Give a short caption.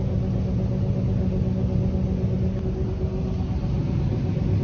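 John Deere combine running while harvesting corn and unloading into a grain cart: a loud, steady machinery rumble with engine hum.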